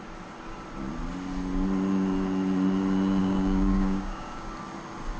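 Devotional bhajan singing: a long held note of about three seconds that scoops up into pitch about half a second in, then a second held note starting near the end, over a low rumble.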